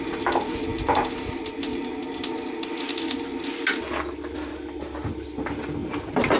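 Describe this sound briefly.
Coal forge fire burning hard under forced air, a steady rushing noise.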